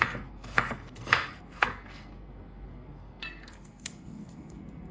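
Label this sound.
knife chopping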